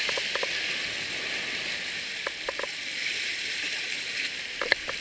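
Steady hiss of sea water washing against shore rocks, with a few short clicks.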